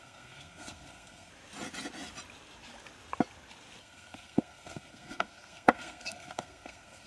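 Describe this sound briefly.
Knife chopping raw chicken on a wooden cutting board: irregular knocks of the blade against the board.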